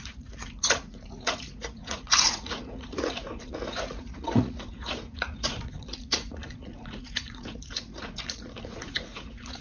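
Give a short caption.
Tortilla chips from loaded nachos being bitten and chewed close to the microphone by two people.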